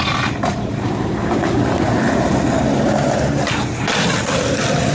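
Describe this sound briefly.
Skateboard wheels rolling over hard pavement, broken by several sharp clacks of the board as it is popped and landed.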